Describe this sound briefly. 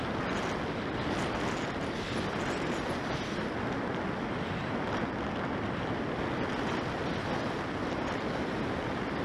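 Loud, steady rush of wind and propeller noise aboard a radio-controlled flying wing in flight, from its 850kv brushless electric motor turning a 12x8 propeller, buffeting the onboard camera's microphone.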